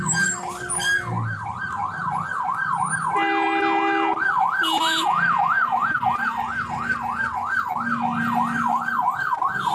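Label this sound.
siren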